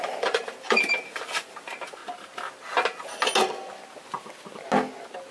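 Scattered metallic clicks and knocks as a motorcycle fork leg is clamped and tightened in a stand, the sharpest about three and four and a half seconds in, with a short rustle near the end.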